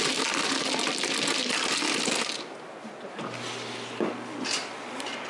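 Plastic mahjong tiles clattering densely as they are swept by hand into the centre opening of an automatic mahjong table, for about two and a half seconds. Then it goes quiet to a low steady hum of the table's mechanism, with one sharp click.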